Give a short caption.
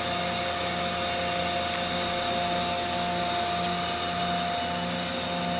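Mazak Integrex 300-IIIS CNC lathe running: a steady machine whine over a low hum, holding the same pitch throughout.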